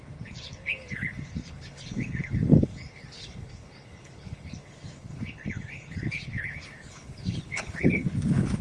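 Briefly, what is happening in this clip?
Many small birds chirping and trilling.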